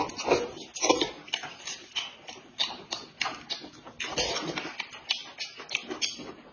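Two people slurping noodles and chewing, a string of short, irregular slurps one after another, with a louder run about a second in and again near four and a half seconds.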